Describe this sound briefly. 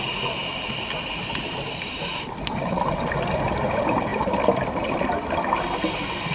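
Scuba diver breathing through a regulator, heard underwater.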